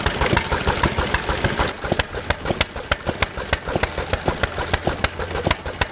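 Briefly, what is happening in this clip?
Antique stationary gas engines running, a quick, even train of sharp ticks and pops.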